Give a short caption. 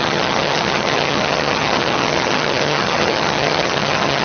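Steep creek cascading as white water over rocks: a loud, steady rush of falling water.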